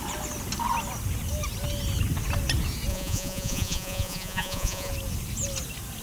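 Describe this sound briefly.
Birds calling and chirping, many short calls overlapping throughout.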